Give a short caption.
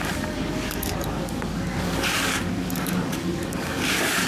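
Hand smearing wet spice paste across a banana leaf: soft rubbing and squishing, with a few louder swishes.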